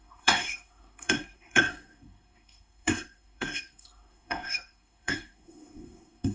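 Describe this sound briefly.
Metal fork clinking and scraping against a ceramic plate while picking up food.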